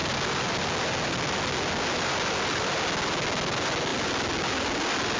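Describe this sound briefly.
CH-53 heavy-lift military helicopters flying overhead: loud, steady rotor and turbine noise with a deep rumble. The sound changes abruptly a few times.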